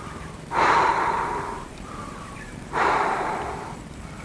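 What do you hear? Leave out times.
Heavy breathing close to the microphone.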